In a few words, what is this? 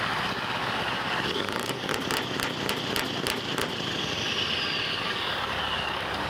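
truck engine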